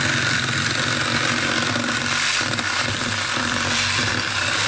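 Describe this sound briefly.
Reciprocating saw cutting through a trapezoidal metal roofing sheet, running steadily.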